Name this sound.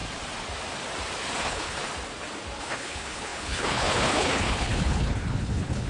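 sea waves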